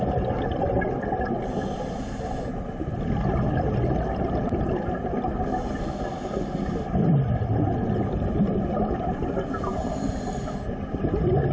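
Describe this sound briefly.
Scuba diver breathing through a regulator underwater.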